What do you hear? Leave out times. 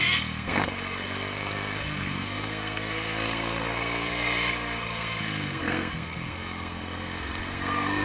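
Dirt bike engine running along a trail, its pitch rising and falling over and over as the throttle opens and closes through the gears, with clatter and scraping from the bike over rough ground.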